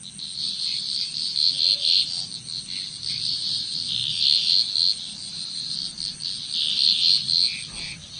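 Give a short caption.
Frog chorus: several frogs give repeated pulsed, rattling calls that overlap, some higher and some lower, over a steady high-pitched insect drone.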